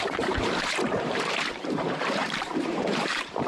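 Shallow seawater swishing and splashing around the legs of a person wading, in regular surges about once a stride.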